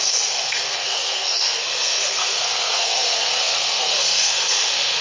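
Outdoor ambience: a steady high insect drone over an even background hiss, with a few short high chirps scattered through it and a faint click about half a second in.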